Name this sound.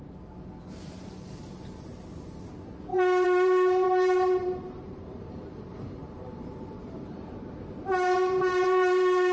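train horn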